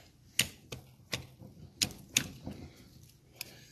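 Sharp metallic clicks and clacks, about seven at irregular intervals, as a 1971 Triumph Tiger 650's clutch hub, primary chain and sprocket are jiggled onto the splined shafts, the parts catching on the splines.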